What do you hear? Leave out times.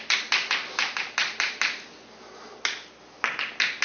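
Chalk tapping on a blackboard while writing.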